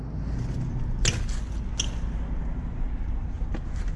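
Low rumble of a BMX bike rolling on pavement, with sharp knocks about a second in, again about half a second later, and once more near the end as the bike's wheels strike the ground.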